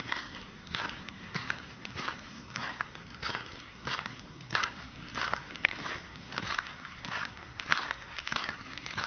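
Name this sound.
footsteps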